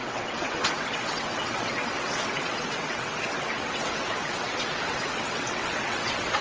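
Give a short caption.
Heavy rain pouring steadily, a dense hiss of drops with scattered sharper patters.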